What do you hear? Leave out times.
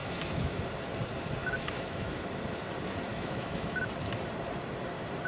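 Hitachi electric multiple unit train running away from the platform, a steady rumble of wheels and running gear that eases off as it goes, with a few clicks.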